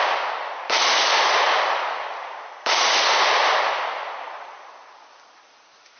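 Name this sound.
pistol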